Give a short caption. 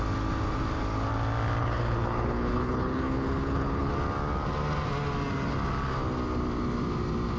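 Honda XR250 Tornado's air-cooled 250 cc single-cylinder four-stroke engine under hard riding on track. The engine note climbs repeatedly and drops back again and again as the bike accelerates out of corners and shifts or rolls off, over steady wind rush.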